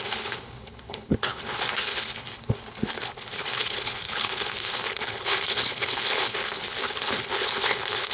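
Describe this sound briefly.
Plastic mailer bag crinkling and tearing as it is handled and cut open with scissors, with a few sharp clicks along the way.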